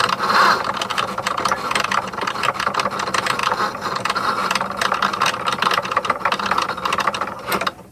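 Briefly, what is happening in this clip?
Cricut Joy cutting machine cutting shapes from glitter cardstock: its small motors whir with fast ticking as the blade carriage and mat shuttle back and forth.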